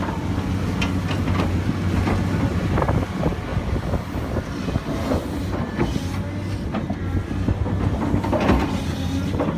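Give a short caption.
Tracked excavator's diesel engine running steadily while its bucket digs and scoops dirt from a trench.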